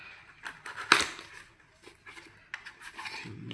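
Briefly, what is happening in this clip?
Thin cardboard retail box being opened by hand: the seal scraped and torn, with scattered sharp clicks and rustling as the paperboard flaps are pried apart and the box is handled.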